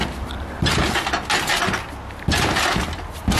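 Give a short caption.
Trampoline bouncing.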